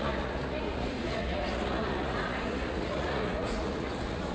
cologne, rheinauhalbinsel, schokoladenmuseum, foyer
sonntäglicher ansturm auf das schokoladenmuseum, morgens - kassenpiepsen und eine durchsage
soundmap nrw - social ambiences - city scapes - topographic field recordings